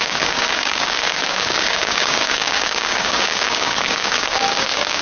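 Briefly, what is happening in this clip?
Steady rain falling: a dense, even patter of many small drops.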